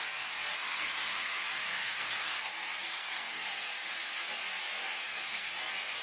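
Chicken pieces and abalone sizzling in hot oil over high heat, a loud, steady sizzle, with a wooden spatula rubbing against the wok as it turns them.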